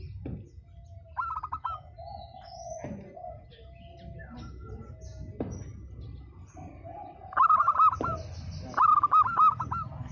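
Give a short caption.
Zebra dove (perkutut) cooing.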